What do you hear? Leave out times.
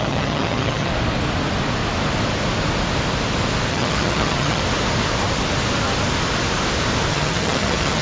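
Steady rushing of the Rajdari waterfall, a wide cascade pouring over stepped rock ledges.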